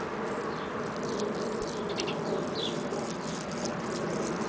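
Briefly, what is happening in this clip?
Outdoor ambience.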